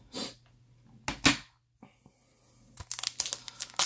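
Packaging being handled: two short rustles in the first second and a half, then a dense run of crinkling and tearing from about three seconds in.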